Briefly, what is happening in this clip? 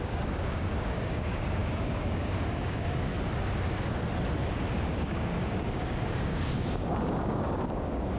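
Wind rushing over the camera's microphone as a parachutist descends under an open canopy: a steady, loud rush.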